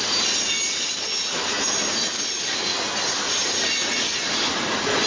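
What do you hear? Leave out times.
A long freight train of tank cars and autorack cars rolls past close by: a steady rush of steel wheels on rail, irregular clacks as the wheel sets cross rail joints, and thin, high wheel squeal.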